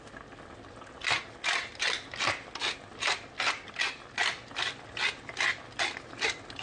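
Hand-twisted pepper mill grinding whole black peppercorns: a regular grinding click about two or three times a second, starting a second or so in.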